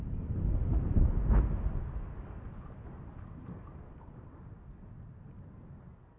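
Deep rumble of a concrete motorway viaduct collapsing after its demolition blast, crashing down onto the valley slope. A sharp crack comes about one and a half seconds in at the loudest point, then the rumble dies away over several seconds.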